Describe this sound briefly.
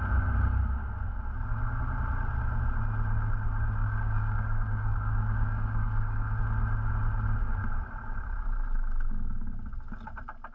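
Cessna 172 Skyhawk's piston engine idling steadily, heard from inside the cockpit.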